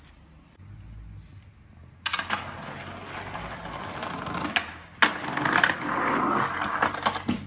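Skateboard wheels rolling over rough paving, starting with a sharp clack a bit over one and a half seconds in and carrying many small clicks. A second sharp clack comes about four and a half seconds in, and the rolling stops shortly before the end.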